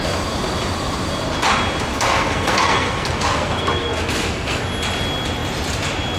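Car assembly plant floor ambience: a steady industrial hum. A few sharp clanks come between about one and a half and three seconds in, and faint short high beeps come and go.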